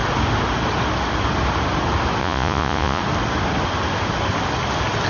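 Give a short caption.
Shallow river water running steadily over stones.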